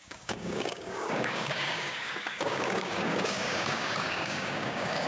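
Skateboarding: wheels rolling steadily over a hard park surface, with sharp clacks of the board striking. The loudest clack comes about two and a half seconds in.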